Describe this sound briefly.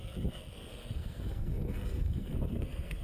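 Wind buffeting the camera microphone, a loud gusty rumble from the rush of air as a paraglider pilot comes down under his reserve parachute.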